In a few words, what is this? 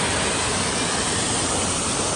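waterfall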